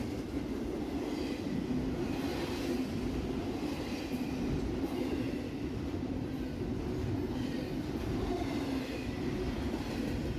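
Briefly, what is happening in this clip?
Double-stack intermodal freight train rolling close past: the steady rumble of the loaded well cars with the clacking of their wheels on the track.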